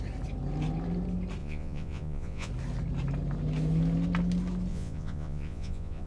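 Steady low rumble of a car running, heard from inside the cabin, with a low droning tone that swells twice. Small clicks and rustles of food being handled from take-out containers.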